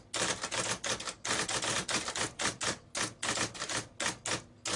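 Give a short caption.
IBM Selectric II Correcting electric typewriter being typed on: the golf-ball typeball strikes the paper in fast, sharp clatters.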